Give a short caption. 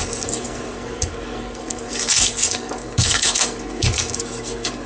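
A kitchen knife cutting the ends off an onion on a plastic cutting board.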